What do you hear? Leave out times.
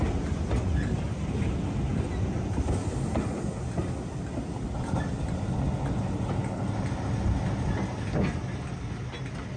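Train running on rails: wheels clicking over the rail joints above a steady low rumble.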